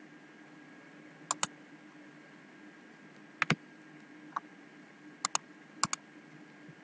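Computer mouse button clicks: a few sharp clicks, mostly in quick pairs, about one and a half, three and a half, four and a half, five and a half and six seconds in, over a faint steady hum.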